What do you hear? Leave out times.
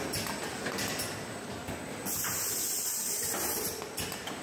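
Automatic carton packaging machine running with a steady mechanical clatter.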